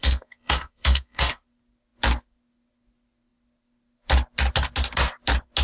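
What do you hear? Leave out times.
Typing on a computer keyboard: a few separate key presses.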